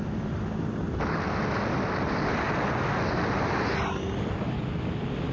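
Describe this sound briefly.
Sea-Doo personal watercraft's engine running at speed, with wind buffeting the microphone and water rushing past.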